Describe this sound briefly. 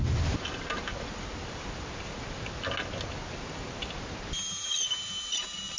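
Scattered sharp clicks and rattles of plastic and metal parts of a 3D-printed jig on steel rods being handled and adjusted.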